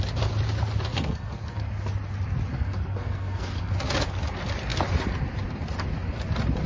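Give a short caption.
Rummaging through a dumpster: scattered knocks, clatters and rustles of items being moved, over a low steady hum.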